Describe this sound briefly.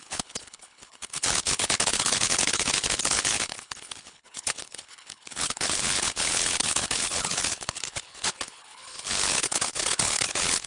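Bow hacksaw cutting through thin pine slats held in a miter box, in several long spells of rapid strokes. Short knocks and clatter of the boards being handled come before and after the cutting.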